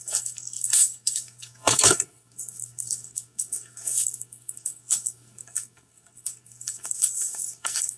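Hands handling a plastic Blu-ray case and its packaging: scattered clicks and plastic rustling, with two sharp knocks about one and two seconds in, the second the loudest.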